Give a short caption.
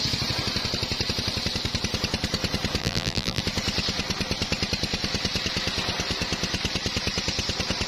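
Homemade engine-driven circular sawmill running steadily, its large blade ripping through a mahogany plank.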